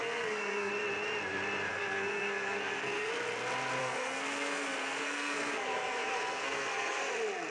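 Milwaukee M18 battery-powered chainsaw ripping lengthwise through a log, chain cutting wood. The motor's whine rises and falls in pitch as the load changes, then drops sharply in pitch near the end.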